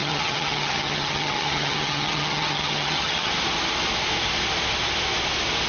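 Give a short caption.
Band sawmill running and ripping a thick mahogany log into planks, with a steady loud whine and hiss over a motor hum.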